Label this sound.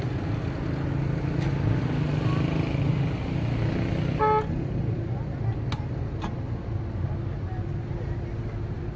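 street traffic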